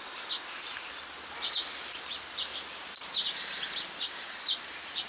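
Small birds chirping: short, scattered high chirps, with one louder chirp about two and a half seconds in.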